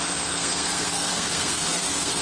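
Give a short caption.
Automatic wood spindle sanding machine running: electric motors and a belt-driven abrasive flap wheel spinning, with a steady whir and high hiss.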